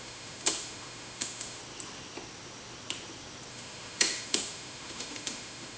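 Scattered sharp clicks of plastic wire splice connectors being squeezed shut with pliers, with two louder snaps close together about four seconds in.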